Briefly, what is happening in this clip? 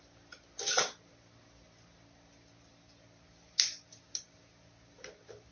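Black electrical tape pulled off the roll and torn while wrapping a white wire.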